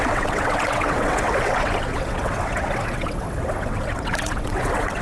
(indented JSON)
{
  "title": "Berville-sur-Mer, France - Risle river",
  "date": "2016-07-21 14:30:00",
  "description": "Sound of the Risle river, on a beach just near the Seine river. We could believe we are at the sea.",
  "latitude": "49.44",
  "longitude": "0.37",
  "altitude": "3",
  "timezone": "Europe/Paris"
}